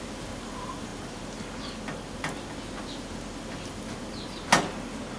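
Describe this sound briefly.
Hands dredging bone-in short ribs in flour in a stainless steel bowl: soft handling noise with a few knocks of the meat and hands against the bowl.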